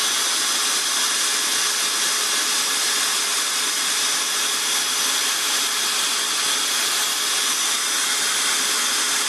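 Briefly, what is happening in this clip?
Small power-tool motor running steadily at constant speed, turning a cork float body on a rod while a strip of sandpaper is held against it, with an even hiss under the motor's whine.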